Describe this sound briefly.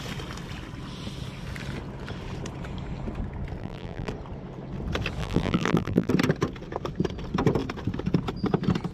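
A boat motor hums steadily, with short high chirps repeating over the first part.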